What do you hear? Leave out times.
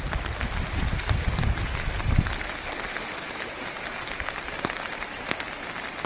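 Steady hiss of a flooded, muddy stream rushing and churning under a stone bridge.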